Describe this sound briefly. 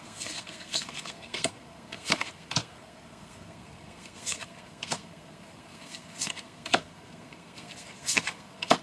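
Pokémon trading cards handled in the hand, slid and flipped one behind another, giving faint irregular clicks and snaps of card stock.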